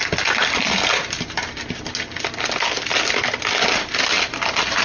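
Clear plastic bag crinkling and rustling as hands work it open, in irregular crackles with a few sharper snaps.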